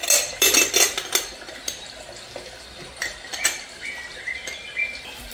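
Metal cutlery and crockery clinking: a quick run of about six sharp clinks with a short ring, then a few fainter clinks a couple of seconds later.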